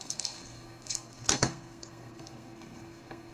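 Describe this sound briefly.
Hands handling a trading card in a rigid plastic top loader.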